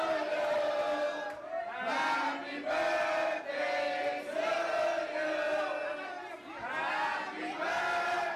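A crowd of people singing together in loud unison, with long held notes one after another.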